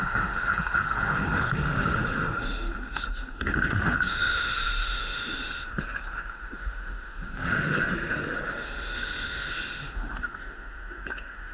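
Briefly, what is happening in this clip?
Scuba regulator breathing underwater.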